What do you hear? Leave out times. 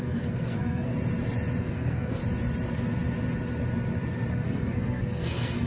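McNeilus rear-loader garbage truck on an Autocar ACX chassis idling steadily while brush is thrown into its hopper.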